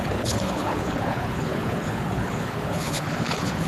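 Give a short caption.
Pencil on paper: light scratching strokes.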